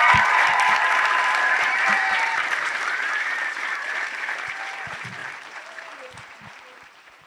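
Audience applauding, the sound fading away steadily until it is gone about seven seconds in.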